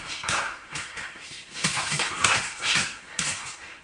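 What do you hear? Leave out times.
Small spaniel whimpering and yipping in a series of short excited bursts.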